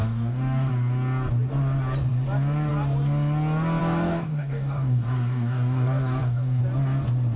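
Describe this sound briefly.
Peugeot 306 Group A rally car's four-cylinder engine heard from inside the cabin, revving up and dropping away again and again as the car accelerates, changes gear and slows for corners on a rally stage.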